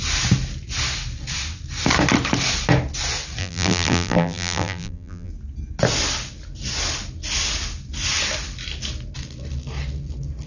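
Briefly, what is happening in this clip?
Dried mung beans being raked and sorted by hand on an aluminium tray, rattling and clinking against the metal in short swishes. Later, a knife cuts through raw chicken on a wooden board, with sharp knocks and clicks.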